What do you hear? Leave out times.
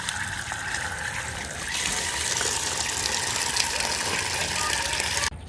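Leafy greens being washed by hand in a steel bowl of water.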